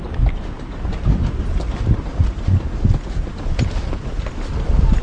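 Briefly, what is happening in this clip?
Footsteps on a steep tarmac path, heard through a body-worn action camera, over a fluctuating low rumble of wind on the microphone.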